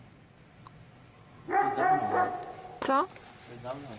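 A dog barking: a run of short pitched, wavering calls just before the two-second mark, one loud sharp bark a little after three seconds in, and a weaker one near the end.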